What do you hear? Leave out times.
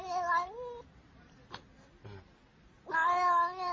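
Domestic cat giving three long, drawn-out meowing yowls that waver in pitch, with short quiet gaps between them.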